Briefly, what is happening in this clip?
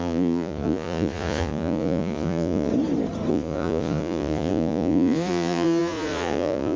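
Enduro dirt bike engine heard close from the rider's position, revving up and down over and over as the throttle is worked.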